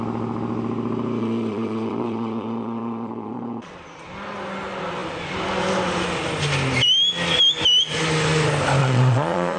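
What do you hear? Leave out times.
Lada 2107 rally car's inline-four engine revving hard, its pitch swinging up and down through gear changes and lifts across several passes.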